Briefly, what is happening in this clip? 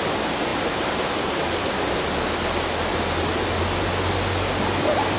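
Steady rush of a fast-flowing mountain river running close by, an even, unbroken noise.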